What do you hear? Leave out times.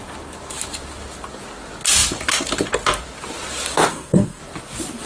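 Sharp plastic and metal clicks and knocks from handling a partly disassembled JVC GY-HD201E camcorder.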